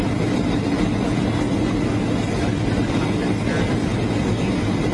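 Jet airliner cabin noise in flight: a steady low drone of the engines and rushing air, heard from inside the cabin.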